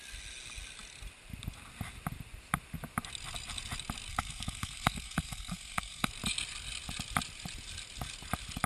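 Wind buffeting the camera's microphone in uneven low rumbles, with irregular sharp clicks and knocks several times a second.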